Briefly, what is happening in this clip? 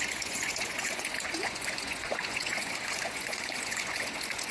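A thin stream of water trickling steadily into a bronze fountain's cupped hand and spilling over it, a continuous patter of small splashes.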